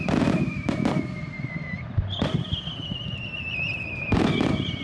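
Daytime fireworks bursting: a series of sharp bangs, with long whistles that glide slowly down in pitch, one fading about one and a half seconds in and the next starting right after.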